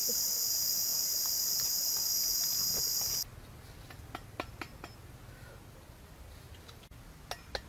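Loud, steady, high-pitched insect buzzing that cuts off suddenly about three and a half seconds in. A few sharp clicks and knocks follow, in two small clusters.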